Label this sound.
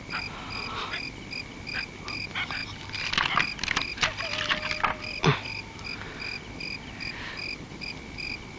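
fence breaking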